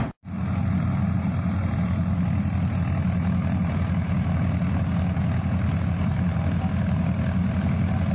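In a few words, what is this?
tractor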